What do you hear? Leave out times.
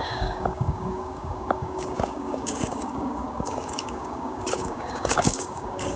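Footsteps crunching on gravel, slow and irregular, with a few sharper crunches between quieter ones.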